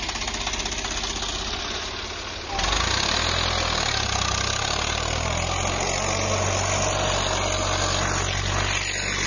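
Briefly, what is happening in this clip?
Diesel tractor engine running steadily under load while pulling a disc harrow through the soil.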